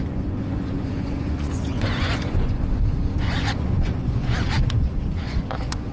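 Conventional fishing reel being cranked in short bursts of winding, about four times, while line is brought in on a hooked fish with the rod bent hard. Wind rumble on the microphone runs underneath.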